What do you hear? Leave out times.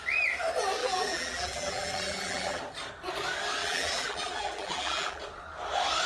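Electric motors of a kids' ride-on robot buggy whining, their pitch rising and falling as it speeds up, slows and turns, with its wheels rolling on a wooden floor.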